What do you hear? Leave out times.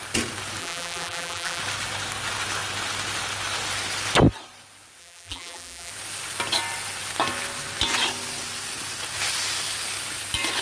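Chicken and vegetables sizzling in a hot metal wok while being stir-fried, a metal spatula scraping and clinking against the pan again and again.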